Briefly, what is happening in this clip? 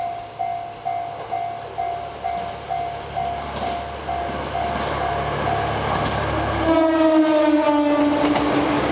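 KTR001 'Tango Explorer' diesel express railcar approaching with a low rumble that builds up. Late on it sounds its horn at a whistle sign for an unguarded level crossing: a loud horn chord whose pitch drops slightly as it passes.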